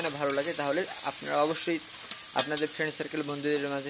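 Sliced onions sizzling in hot oil in an iron karahi, stirred and scraped with a metal spatula, with a person's voice over the frying.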